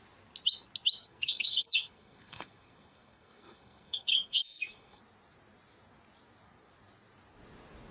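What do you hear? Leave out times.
European goldfinches calling.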